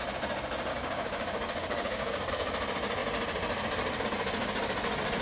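Narrow-gauge steam locomotive working hard as it approaches, its exhaust beating in a rapid, even rhythm over a steady rush of steam and noise.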